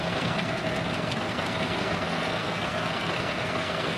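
Antique farm tractor engines running steadily at low speed as the tractors pass, a constant drone that holds one pitch.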